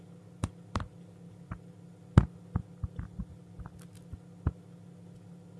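About a dozen irregular sharp taps and knocks, the loudest a little under 2.5 s in, from chicks moving and pecking among eggs in an incubator. A low steady hum runs underneath.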